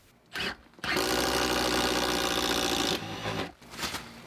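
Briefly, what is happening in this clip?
A power drill boring up into the wooden floor framing to pass the heater wire through.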